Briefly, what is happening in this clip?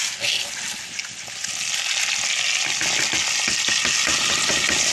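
Linguiça sausage and raw rice frying in hot fat in an aluminium pot on a wood-fired stove.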